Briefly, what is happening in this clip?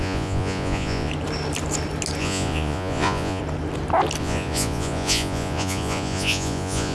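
Close-miked eating by hand: chewing and biting of fried food such as pakoda.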